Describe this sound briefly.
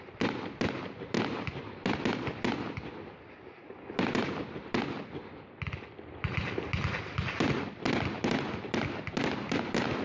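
Aerial fireworks firing in rapid volleys of sharp bangs and crackles.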